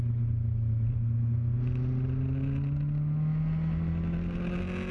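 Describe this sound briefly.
Sport motorcycle engine heard onboard at track speed, its revs rising and falling slowly as the bike accelerates and slows through the corners, over a steady rush of wind on the microphone.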